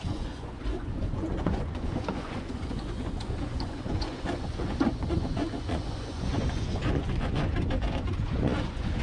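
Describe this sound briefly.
Boat under way at trolling speed on open sea: a steady low rumble of its motor and the water, with wind buffeting the microphone.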